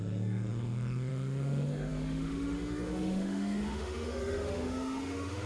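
An engine running steadily, its pitch climbing slowly and evenly throughout, like a motor gradually gaining speed.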